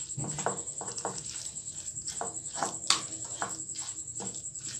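Metal spoon stirring damp rice flour and water in a bowl, scraping and tapping against the bowl in a rhythm of about three light clicks a second, with one sharper click about three seconds in. The flour is being mixed into a thin paste.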